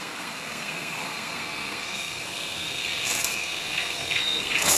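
Steady high chirring of insects that slowly grows louder, with a few short chirps. Two brief scrapes of a knife cutting green bamboo come in the middle.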